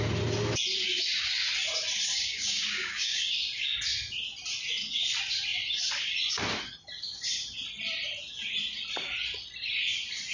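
Small birds chirping in a busy, rapid chatter of short high notes. A low rumble cuts off about half a second in, and one sharp falling sweep stands out about six and a half seconds in.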